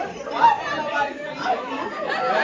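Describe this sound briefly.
Chatter of a group of students talking over one another in a classroom, with no single clear voice.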